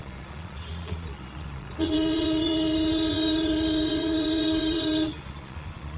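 A vehicle horn sounds one long, steady blast of several tones together, starting about two seconds in and cutting off sharply after about three seconds. A low engine rumble runs underneath.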